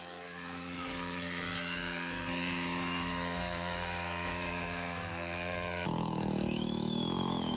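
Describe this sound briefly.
Sport motorcycle engine held at high revs for a rear-tyre burnout, a steady drone.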